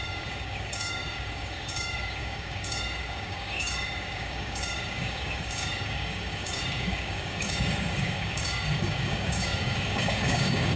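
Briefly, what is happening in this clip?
HŽ series 6111 electric multiple unit approaching and passing.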